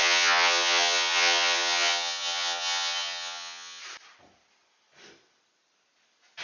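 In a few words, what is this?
crumpled paper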